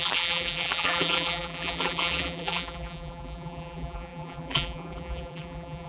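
Hockey trading cards handled at a glass counter: a run of rustling, crinkling and sharp clicks over the first three seconds, then one more click near five seconds.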